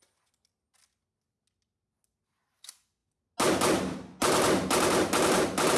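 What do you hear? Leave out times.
POF CW39 rifle firing on full automatic in rapid bursts.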